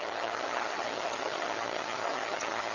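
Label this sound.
stream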